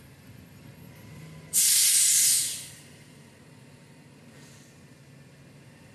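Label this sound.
garbage truck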